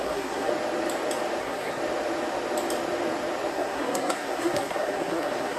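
Steady room hum with a faint hiss, like a fan or electrical equipment running, with a few faint ticks scattered through it.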